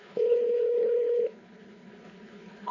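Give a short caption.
Telephone line tones.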